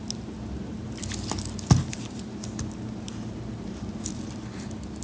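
Hamilton Khaki Frogman's stainless steel bracelet and folding clasp clinking and clicking faintly as it is handled, with a run of small clicks about half a second in and one sharper knock about one and a half seconds in.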